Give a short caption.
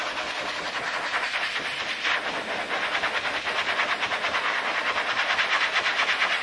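Pet blaster dryer blowing a strong jet of air through a large dog's wet coat.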